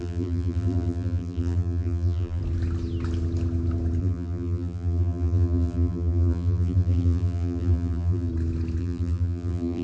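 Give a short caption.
A boat engine running steadily: a low drone with a constant hum above it that holds one pitch throughout.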